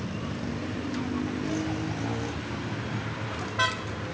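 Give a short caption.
Steady low hum of road traffic and engines.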